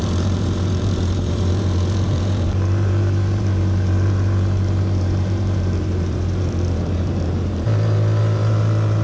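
Yamaha Mio Sporty scooter's small single-cylinder engine running steadily under throttle on an uphill climb. About seven and a half seconds in, its note steps up in pitch and gets a little louder.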